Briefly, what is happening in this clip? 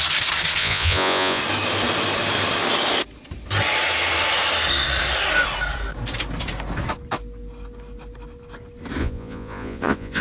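Wooden table-top edges being sanded: repeated rubbing strokes with a wavering squeak for the first part.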